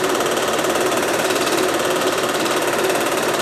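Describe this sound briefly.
Film projector running: the steady, fast clatter of its mechanism, unchanging throughout.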